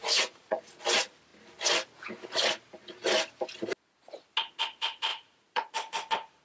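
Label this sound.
hand plane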